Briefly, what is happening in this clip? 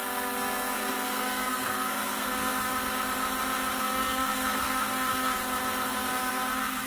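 Hubsan X4 H501S quadcopter's four brushless motors and propellers humming steadily in flight.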